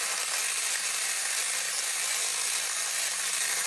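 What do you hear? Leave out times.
Electric hand mixer running at a steady speed with a constant hum, its beaters whisking eggs and butter in a stainless steel bowl.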